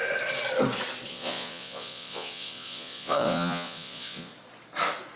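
Kitchen faucet running into the sink, water splashing steadily, then shut off about four seconds in. A man makes a short vocal sound over the running water.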